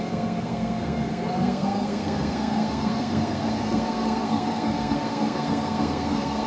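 Bosch Universal kitchen mixer's motor running steadily with a hum, its pitch rising a little about one and a half seconds in.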